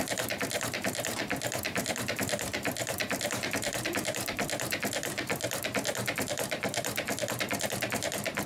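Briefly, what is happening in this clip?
Twin-cylinder Meccano Stirling engine running steadily: its displacers land at each end of their travel, making a rapid, even clatter of light clicks, like a typewriter.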